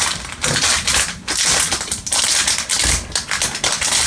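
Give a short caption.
Foil wrapper of a Pokémon booster pack crinkling in irregular bursts as it is handled and pulled at to get it open.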